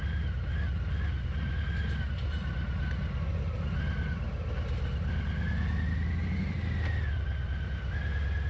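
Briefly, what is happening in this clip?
Harley-Davidson Fat Boy 114's V-twin running steadily through a Vance & Hines exhaust while under way, with little change in engine speed. The recording is overloaded from the microphone gain being set too high, so the sound is mushy and blurred.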